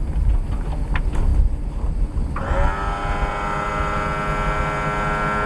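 Electric liftgate pump motor on a box truck: a whine that rises in pitch as it spins up about two and a half seconds in, then holds one steady pitch for about three seconds until it cuts off. After that comes the low rumble of the truck driving, heard inside the cab.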